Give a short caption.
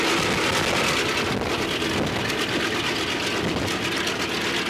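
Left Shvetsov ASh-82T radial piston engine of an Ilyushin Il-14T airliner firing in a few uneven bursts as it catches.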